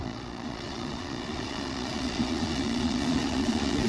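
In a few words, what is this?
train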